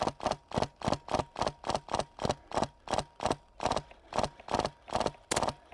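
Airsoft MK46 firing a long string of rapid single shots, about four to five a second, that stops about five and a half seconds in.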